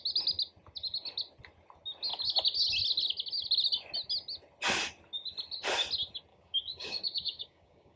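A brood of baby chicks peeping: rapid, high chirps in overlapping bursts that die away near the end, with two or three short, sharp noises in the middle.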